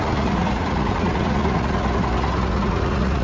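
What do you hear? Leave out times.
Bus engine idling steadily close by.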